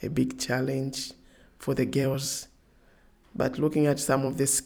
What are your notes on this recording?
Over the 50 years since it was established, the school didn’t have one female head teacher… Mrs Chilowana Senior Teacher tells us. In the main part of the interview, we ask Mrs Chilowana to describe for us the social expectations on girl and boy children in the rural community... Mrs Chilowana has been in the teaching services for 25 year; the past 10 years as a Senior Teacher at Sinazongwe Primary/ Secondary School. the entire interview can be found here: